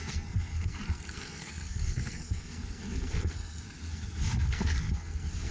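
Mountain bike rolling fast down a dry, rocky dirt trail: tyres crunching on gravel, the frame, chain and suspension rattling and knocking, with a steady wind rumble on the microphone. A hard knock comes about three seconds in and more follow shortly after, as the bike goes down in a crash.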